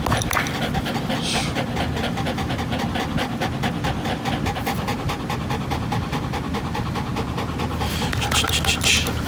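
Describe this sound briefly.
An American pit bull terrier and a Belgian Malinois mix panting as they tug on a braided rope toy.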